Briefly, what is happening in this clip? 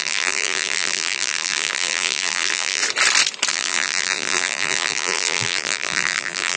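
Clear plastic packaging crinkling and tearing as it is opened by hand.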